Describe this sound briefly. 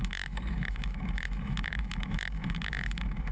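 Wind buffeting and road rumble picked up by a GoPro mounted on a road bicycle while riding, a loud steady low rumble with frequent short clicks and knocks from bumps in the road.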